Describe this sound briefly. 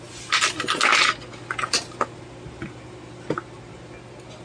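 Small metal tools and parts clinking and clattering on a workbench as they are handled.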